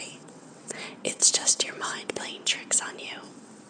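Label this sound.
whispering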